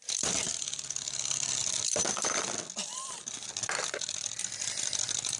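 Plastic Beyblade spinning top clattering and rattling against a plastic Beyblade stadium, a rapid run of clicks with a few louder knocks. It starts suddenly about half a second in.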